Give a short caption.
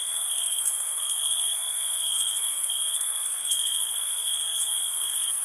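Night insects such as crickets trilling in a steady, high-pitched chorus.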